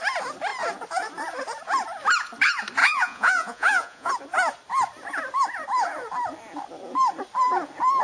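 Newborn flat-coated retriever puppies, 13 days old, crying together in a litter. Many short, high cries, each rising and falling in pitch, overlap several a second.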